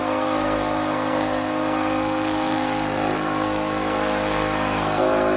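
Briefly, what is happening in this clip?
Steady hum of a small motor running, with the light hiss of detergent being sprayed from a spray lance onto a tractor wheel.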